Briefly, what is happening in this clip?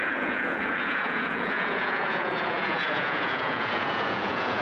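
Lockheed Martin F-22 Raptor jet fighters flying overhead in pairs, their F119 turbofan engines making a loud, continuous jet roar. Whining tones fall in pitch as each jet passes by.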